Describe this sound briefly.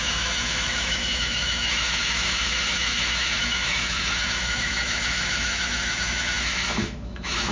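Lego Technic skid steer's small motors and plastic gears whirring as it drives and works its bucket, stopping and starting several times, with a few sharp clicks of plastic bricks.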